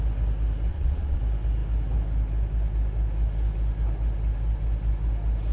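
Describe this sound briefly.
Diesel engines of telescopic mobile cranes running steadily with a deep, low drone while the cranes hold a heavy load on their hooks.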